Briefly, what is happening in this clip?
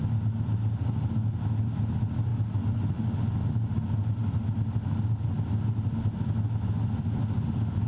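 Cockpit noise of a Grumman Ag Cat "FatCat" crop duster in flight: its Garrett TPE331-6 turboprop engine and propeller running steadily with a strong low hum, the uncomfortable resonance this airplane produces.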